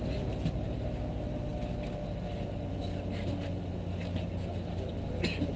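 Bus engine running with a steady low hum, heard from inside the passenger cabin while the bus drives along. A short rattle about five and a half seconds in.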